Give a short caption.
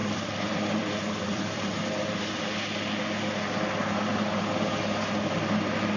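Eurocopter AS332L1 Super Puma helicopter running on the ground, its twin turboshaft engines and rotors turning at a steady speed. A thin, high turbine whine sits over the steady rotor and engine drone.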